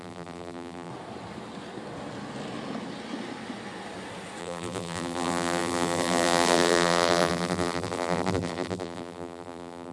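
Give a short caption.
Hornby OO gauge model Duchess class steam locomotive running round a layout.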